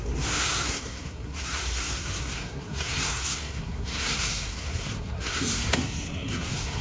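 Long-handled bristle broom sweeping bare dirt ground: dry, scratchy swishing strokes, about one a second, over a steady low rumble.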